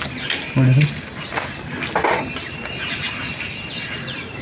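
Small birds chirping repeatedly, with a brief low voice sound about a second in and a sharp knock, the loudest sound, a little after two seconds.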